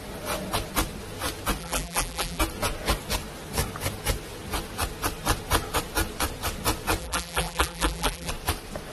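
Felting needle stabbing repeatedly through wool into a felting pad: faint, even pokes about four a second, stopping near the end.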